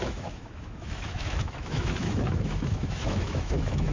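Cardboard boxes and plastic bags being handled and shifted in a dumpster: irregular rustling and crinkling with scattered knocks of cardboard, over a low rumble.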